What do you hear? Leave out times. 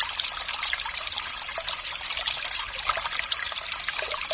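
Water trickling steadily, like a small brook, with many tiny splashes over an even rushing hiss.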